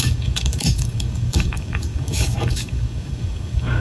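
A few light plastic clicks and taps as a 30-pin dock connector is handled and pressed onto a bare iPod nano logic board. The sharpest click comes about one and a half seconds in.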